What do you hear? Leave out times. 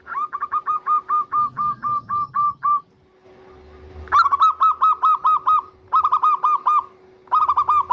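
Zebra dove (perkutut) calling.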